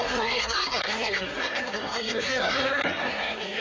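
Men's voices talking over one another in a crowd, an unclear babble of speech.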